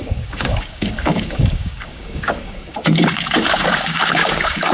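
Irregular knocks and rattles on a small fishing boat while a caught fish is handled. From about three seconds in, a steady low hum runs for about two seconds.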